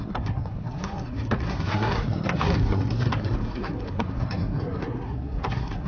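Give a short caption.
Subaru Impreza rally car's turbocharged flat-four engine heard from inside the cabin at speed on a gravel stage, its pitch rising and falling as the driver works through the gears. Stones and gravel rattle and crack against the underside throughout.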